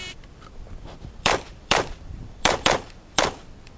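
A shot timer's start beep sounds briefly at the outset. About a second and a half later a Springfield XD(M) pistol with a red-dot sight fires five shots: a pair, another quicker pair, then a single.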